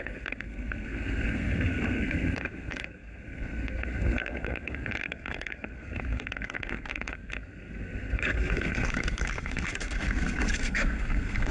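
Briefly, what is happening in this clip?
Car driving on wet streets, heard from inside the cabin: a steady low road and engine rumble with frequent rattling clicks.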